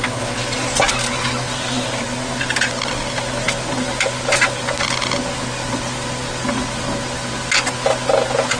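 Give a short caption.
Scattered light taps and ticks of a short-bristled paintbrush dabbing oil paint onto a stretched canvas, over a steady low hum.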